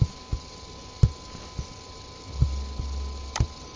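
A few separate mouse clicks over a steady low electrical hum, the loudest click about three and a half seconds in, as the program is run. A brief low drone sounds just before that last click.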